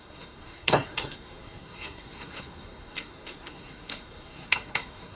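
Irregular light metallic clicks and taps as countersunk bolts are fitted and tightened into an aluminium dovetail template on a pantorouter, the loudest pair about half a second in.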